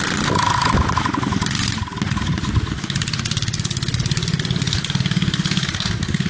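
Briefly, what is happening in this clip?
Murray buggy's 7 hp engine running with the exhaust removed (open pipe) while the buggy is driven, the throttle opening and closing: loud stretches of engine noise broken by several drops in level.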